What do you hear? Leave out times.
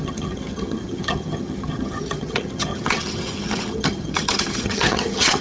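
Paper envelope being pried open by hand: soft rustling and crinkling of paper.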